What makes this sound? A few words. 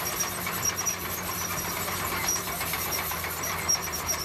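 bulldozer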